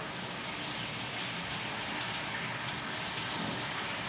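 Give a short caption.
Water running steadily into a bathtub and splashing over a dog as she is washed, with a few soft knocks.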